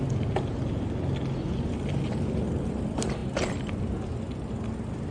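Steady low rumble of wind and road noise from a bicycle ride on city streets, with a couple of sharp clicks about three seconds in.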